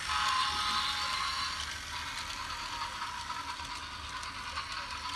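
Motorized Imaginarium Express toy locomotive running along plastic track: a steady whir of its small motor and gearbox.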